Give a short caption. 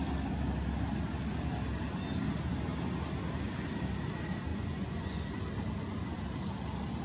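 Steady, loud outdoor background rumble with no breaks.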